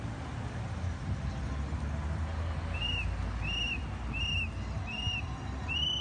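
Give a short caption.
Traffic officer's whistle blown in runs of five or six short, quick blasts, several times over, against the steady rumble of cars and vans crossing the intersection.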